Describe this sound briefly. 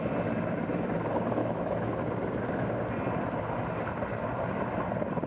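Sikorsky S-64 Skycrane heavy-lift helicopter running steadily, with its rotor noise and twin-engine turbine whine.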